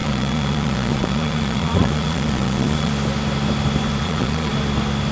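Fire apparatus engine running steadily at the fireground, a constant low drone with no change in pitch, under the hiss of water streams flowing from the aerial ladder and a handline.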